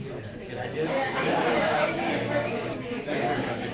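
Indistinct chatter: several people talking at once off-microphone, loudest about one to three seconds in.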